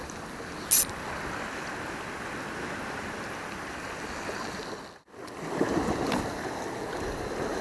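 Small sea waves washing over shoreline rocks, a steady rushing wash with a short sharp click about half a second in. The sound drops out briefly a little past halfway and comes back louder.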